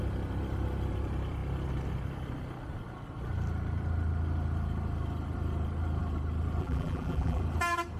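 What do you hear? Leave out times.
Motorcycle riding along a road.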